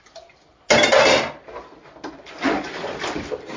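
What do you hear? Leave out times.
Water pouring and splashing in a plastic basin during washing by hand.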